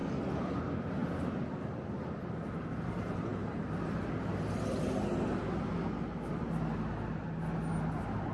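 Steady road traffic: cars driving past on a multi-lane street, engines and tyres humming, with one passing closer about five seconds in.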